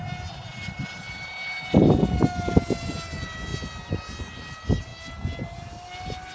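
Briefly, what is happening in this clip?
Radio-controlled model jet flying overhead: a steady engine whine in several pitches that slowly rise and fall as it passes.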